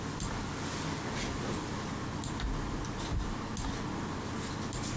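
Several faint computer mouse clicks, scattered irregularly, with a couple of soft low thumps, over near-silent room tone.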